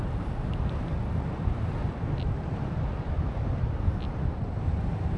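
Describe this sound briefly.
Wind buffeting the microphone in flight under a paraglider.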